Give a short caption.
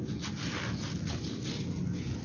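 Hands scooping loose, dry, gritty red dirt and letting it pour through the fingers: a grainy, crunchy rustle.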